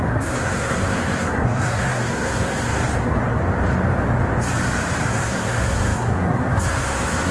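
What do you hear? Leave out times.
Compressed-air paint spray gun hissing in bursts as clear coat is sprayed.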